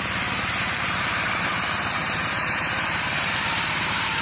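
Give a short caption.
Diesel engine of a walk-behind two-wheel hand tractor running steadily under load with a fast, even low pulse, driving a front-mounted mower through brush and undergrowth.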